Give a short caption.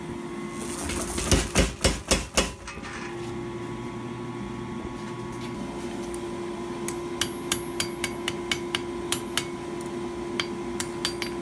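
Power hammer striking a fullering tool on hot stainless-steel skewer stock.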